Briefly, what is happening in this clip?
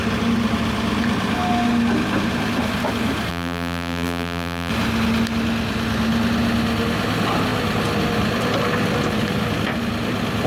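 Heavy diesel engines running.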